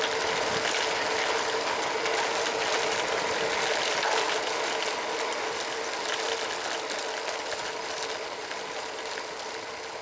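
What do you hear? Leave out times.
Steady vehicle running noise while moving.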